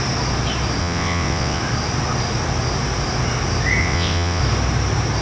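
Steady high-pitched insect trill, crickets, over a low steady hum, with a faint short squeak about three and a half seconds in.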